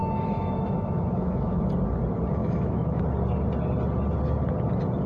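City bus running along the road, heard from inside the cabin: a steady low engine and road rumble that grows stronger in the bass about three seconds in.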